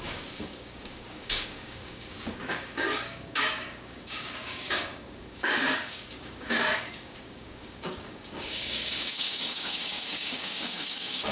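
A metal stockpot and its lid clanking on a stovetop: a string of sharp clinks and knocks. Then a kitchen faucet runs into the sink for about three seconds and shuts off.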